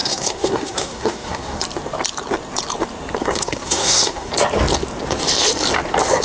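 Close-miked biting and chewing of crispy food: irregular crunches and crackles with wet mouth sounds, the loudest crunches about three and a half and five seconds in.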